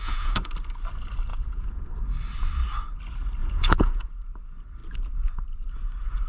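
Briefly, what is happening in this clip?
Water splashing and sloshing against a plastic kayak's hull as a hooked yellowfin tuna is worked alongside, over a steady low rumble. There are a few sharp knocks.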